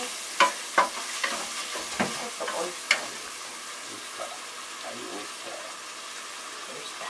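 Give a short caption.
Ground pork frying in a frying pan with a steady sizzle, stirred with a wooden spatula that knocks and scrapes against the pan.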